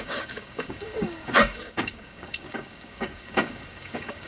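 Sharp knocks, three of them: one right at the start, a loud one about one and a half seconds in, and a quieter one about three and a half seconds in, with faint small clicks between.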